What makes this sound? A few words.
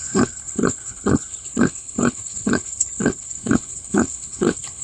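pig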